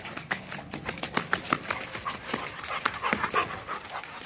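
Labrador retriever panting in quick, uneven breaths.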